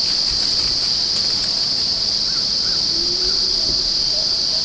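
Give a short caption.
Steady, high-pitched drone of an insect chorus.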